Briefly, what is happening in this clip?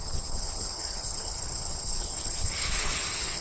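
A chorus of crickets and other insects keeping up a steady, high-pitched drone.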